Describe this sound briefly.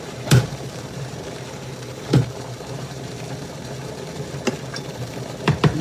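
Tongs and a spatula knocking against a wok while leafy greens are turned and stirred: a few sharp knocks.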